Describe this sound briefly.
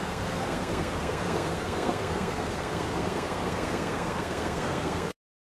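Steady, even rushing noise like running water or pink noise, the masking bed of a subliminal audio track.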